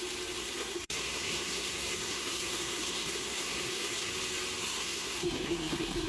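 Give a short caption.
Electric grain grinding mill running steadily with a constant hum and a grinding rush as it mills dry grain into feed meal.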